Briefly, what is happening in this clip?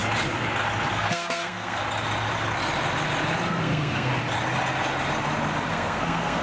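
Freightliner tractor unit's diesel engine pulling away and driving off, the engine note rising and falling several times as it accelerates through the gears.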